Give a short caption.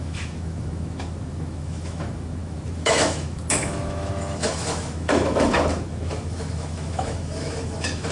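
Espresso being made at a café espresso machine.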